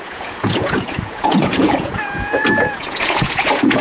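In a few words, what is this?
loon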